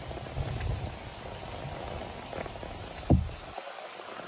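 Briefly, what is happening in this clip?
Heavy tropical rain falling steadily on trees, paths and roofs, a constant hiss of rain.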